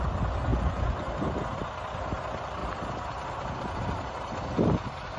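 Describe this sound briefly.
Freightliner Cascadia semi-tractor's diesel engine idling steadily.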